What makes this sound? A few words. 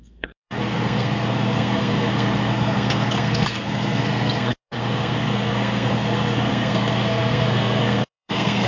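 exhaust fan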